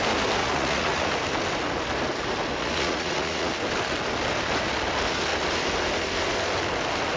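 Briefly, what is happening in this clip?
Off-road motorbike engine running, under a loud, steady rush of noise.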